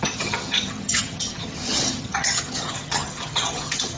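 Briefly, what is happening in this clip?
Close-miked eating: chopsticks and a spoon clinking, tapping and scraping against a metal bowl and a plate of braised fish in sauce, in irregular clicks throughout, with mouth sounds of eating in between.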